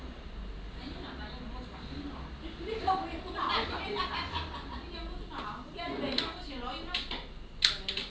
Beigan Township, Taiwan - Small village
Sound of the waves, Elderly, Small village